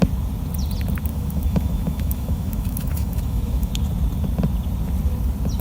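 A mole feeding from a plastic bowl: scattered small clicks and scratches of its claws and snout against the plastic and of chewing, over a steady low rumble.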